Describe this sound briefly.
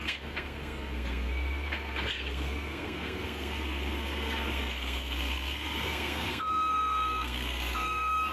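Caterpillar wheeled excavator's diesel engine running under load, with the bucket scraping and clattering through dirt and stones.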